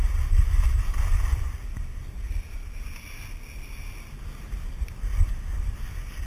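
Wind rumbling and buffeting on an action camera's microphone while riding downhill on snow, with the hiss of edges sliding over groomed snow swelling twice as the rider turns.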